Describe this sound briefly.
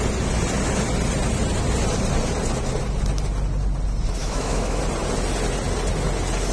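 Heavy rain on a moving car heard from inside the cabin: a steady hiss of rain and wet tyres over a low road rumble.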